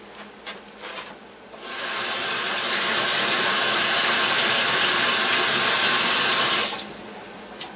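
Water running from a tap for about five seconds. It starts about one and a half seconds in and stops sharply near the end.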